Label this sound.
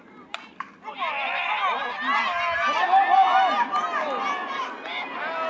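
crowd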